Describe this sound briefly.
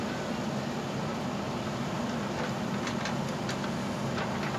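JCB backhoe loader's diesel engine running steadily while the backhoe arm digs and lifts rock.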